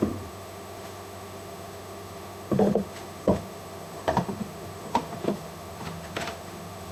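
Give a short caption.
Hornady Lock-N-Load AP progressive reloading press being worked: scattered metallic clicks and clunks.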